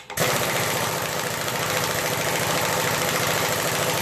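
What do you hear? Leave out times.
Impact wrench hammering on the centre bolt of a crankshaft pulley puller, in two long runs of rapid impacts with a short pause between, drawing the pulley off the crankshaft.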